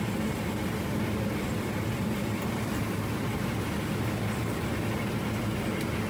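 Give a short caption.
Combine harvester running steadily while cutting wheat, heard from inside its cab: a constant deep engine and machinery drone with a steady hum.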